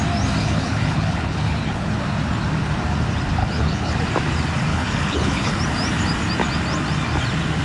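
Open-air ambience: a steady low rumble with small birds chirping in short, high rising notes, several of them about five to seven seconds in.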